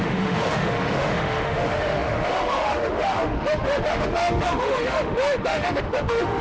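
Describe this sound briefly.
Loud, continuous roar of Blue Angels F/A-18 Hornet jet engines in flight.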